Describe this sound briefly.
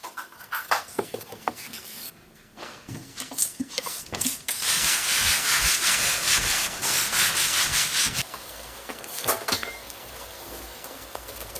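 A cleaning sheet and cloth wiping and scrubbing kitchen surfaces, the wall by the stove and a stainless steel sink, in irregular scratchy strokes.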